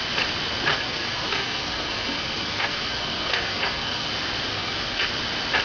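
Vetinari clock (a wall clock with a modified quartz movement) ticking at deliberately irregular intervals: about ten ticks, some bunched close together, others separated by gaps of over a second. The uneven rhythm is by design, and the clock still keeps accurate time.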